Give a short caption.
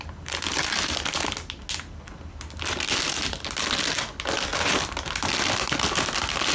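Clear plastic bags around model-kit parts runners crinkling as they are handled and pulled out of the box. The crinkling comes in repeated bursts with short pauses.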